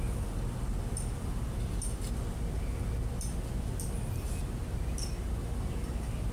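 Outdoor background: a steady low rumble with a few short, high-pitched chirps spaced irregularly, about five in all.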